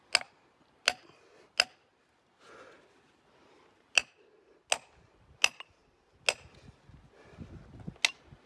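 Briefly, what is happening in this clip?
A steel chisel bar driven into rock: sharp metallic strikes in irregular runs of two to five, with pauses and softer scraping in between.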